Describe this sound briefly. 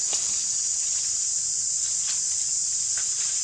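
Steady high-pitched drone of insects in the forest.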